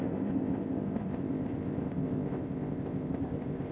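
Cabin noise of an Allegiant Air Airbus A320-family jet climbing out after takeoff, heard from a seat beside the engine. The engines at climb power and the rushing airflow make a loud, even noise with a steady low hum.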